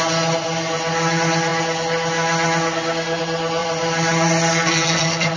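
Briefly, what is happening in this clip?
Ridgid electric orbital sander running steadily on a wooden tabletop: a constant motor hum with the hiss of the abrasive pad over the wood.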